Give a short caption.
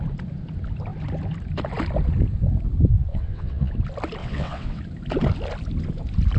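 Wind buffeting the microphone, with repeated splashing as a small hooked speckled trout thrashes at the water's surface on the line.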